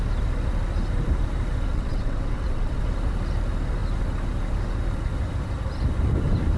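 Wind buffeting the microphone: a low, uneven rumble that swells in a gust near the end.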